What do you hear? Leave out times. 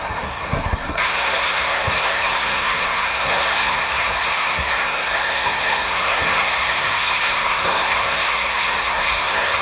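JS-class steam locomotive standing with steam hissing steadily and loudly.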